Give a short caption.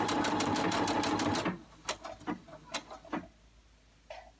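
Baby Lock sewing machine running at a steady speed, its needle stitching around the edge of a fabric applique on a terry towel.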